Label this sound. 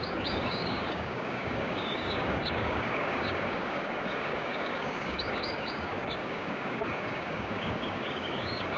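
bird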